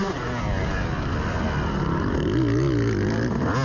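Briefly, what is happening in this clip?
Yamaha YZ250's single-cylinder two-stroke engine under load, revving up and falling back again several times as the throttle is worked.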